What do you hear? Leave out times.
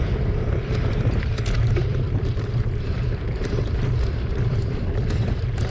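Mountain bike riding fast over a rough dirt singletrack: a steady low rumble of wind on the microphone and tyres on the ground, with frequent small clicks and knocks from the bike rattling over the bumps.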